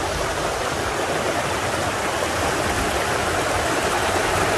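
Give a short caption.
Spring-fed mountain stream running over rocks in a small cascade.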